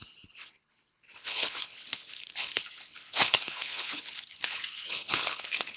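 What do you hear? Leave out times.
Oil palm harvesting with a dodos, a chisel blade on a long pole, jabbed into the palm's frond bases: irregular sharp cracks and chops with rustling and crashing of palm fronds and leaves.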